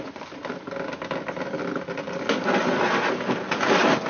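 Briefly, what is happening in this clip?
Engine coolant draining from an opened radiator drain petcock and splashing into a drain pan.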